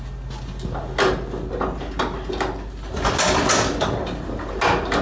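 A vintage Farmall tractor engine being hand-cranked on priming turns, not yet firing: a handful of sharp, irregularly spaced clunks and puffs as the crank turns the engine over.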